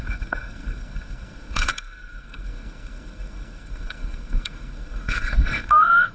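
A single shotgun shot about one and a half seconds in, the loudest sound, against light handling rustle and clicks. Near the end, two short rising whistles.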